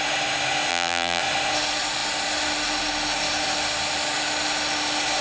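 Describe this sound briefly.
CNC router spindle running at high speed while its fine engraving bit cuts into glass: a steady whine over a grinding hiss.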